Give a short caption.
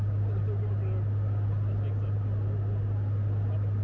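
Fokker 50 turboprop in cruise, heard on the flight deck: its PW100-series engines and six-blade propellers make one steady, loud low drone over a constant rush of air.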